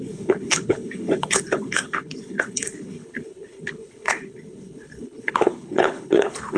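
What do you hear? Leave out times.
Close-miked crunching and chewing of a dry, crisp cookie.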